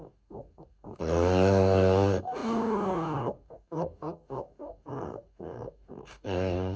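French bulldog snoring in its sleep: a string of short snuffling breaths broken by long, low, drawn-out snores about a second in and again near the end.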